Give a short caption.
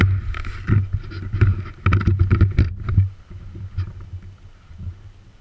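Handling noise on a GoPro on a snowmobile.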